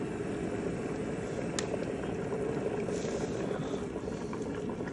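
Water heating to a boil: a steady low bubbling rumble, with one faint click about two seconds in.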